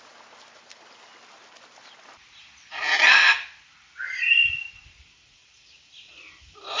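Green-winged macaw squawking: two loud, harsh squawks a little under four seconds apart, with a shorter, higher call between them. Before them, only faint outdoor background noise.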